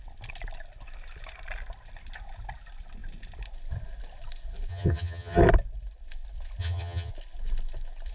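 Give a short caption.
Underwater sound picked up through a camera housing.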